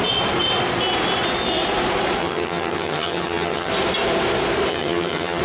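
Mushroom pakodi deep-frying in a large kadai of bubbling oil over a gas burner: a steady sizzle and roar, with a few light metallic clinks of the strainer ladle.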